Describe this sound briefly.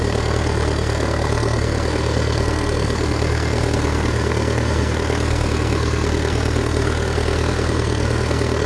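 Farm tractor's diesel engine running steadily, a constant low drone heard close up.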